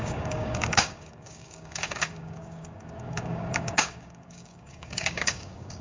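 Airsoft M16-style rifle firing single shots: a string of sharp snaps, some in close pairs, the loudest about half a second in.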